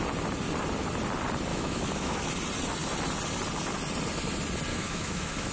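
Wind buffeting the phone's microphone on a moving motorcycle, a loud, steady rush with the motorcycle and road noise underneath.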